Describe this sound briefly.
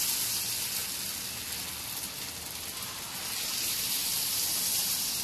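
Thin rava dosa batter sizzling on a hot tawa, a steady hiss that swells each time more batter is poured on from above. This batter hitting a hot griddle is what forms the dosa's lacy holes.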